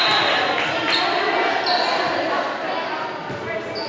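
Echoing gymnasium hubbub of voices, with short high squeaks of athletic shoes on the hardwood floor and the knocks of a ball bounced on the floor.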